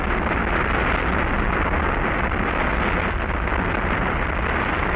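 Steady rumbling roar of the Saturn V's five first-stage F-1 rocket engines climbing away about half a minute after liftoff, heard in an archival launch recording with a muffled, dull top end.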